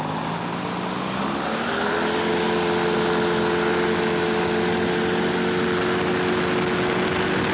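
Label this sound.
ultralight aircraft engine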